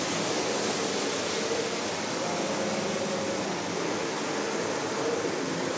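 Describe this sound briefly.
Flat-bed screen printing machine's squeegee carriage running back and forth across the screen.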